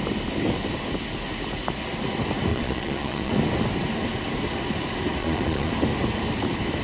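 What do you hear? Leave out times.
Steady rush of air from a 1983 Mercedes-Benz W123's air conditioning blowing through the dash vents on its max setting, with the car's engine running underneath. A faint steady high tone sits above the rush.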